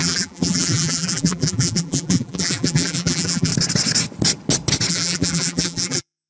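A pen writing: a quick run of scratching strokes with short gaps between them, stopping about six seconds in.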